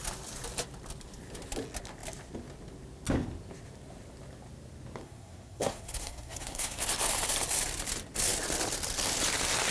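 Aluminium foil crinkling loudly as it is peeled off a pan and crumpled into a ball, starting about five and a half seconds in. Earlier, a single knock about three seconds in.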